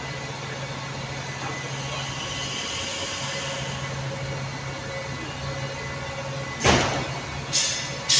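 Steady low hum of an idling double-decker bus in a garage. About six and a half seconds in comes a sudden loud burst, then a string of short high hissing bursts about twice a second.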